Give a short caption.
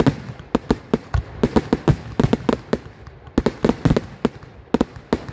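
Display fireworks going off in a continuous barrage.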